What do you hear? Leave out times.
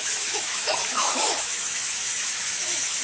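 Baby giggling and squealing a few times as a puppy climbs on him.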